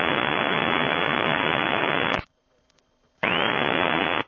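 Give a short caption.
Two bursts of loud radio static in the aircraft's headset audio.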